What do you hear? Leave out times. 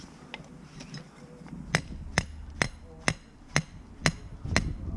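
Short-handled sledgehammer driving stakes into the ground at the edge of a gravel base, setting grade height for a string line.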